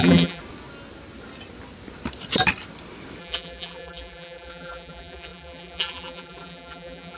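Light metal clinks and taps as 22-gauge wire and a small cut-tin bird are handled and the wire end is turned. There is a cluster of clinks at the start, a sharp clink nearly two and a half seconds in, then a few faint ticks and a brief scrape.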